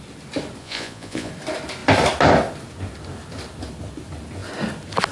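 Wobble board knocking and rocking on a tile floor under playing puppies: a few light taps, then a short scraping clatter about one and a half seconds in, and a single sharp click near the end.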